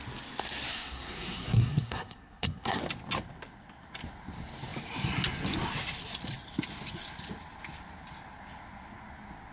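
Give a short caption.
Handling noises inside a car: rustling and scattered clicks and knocks.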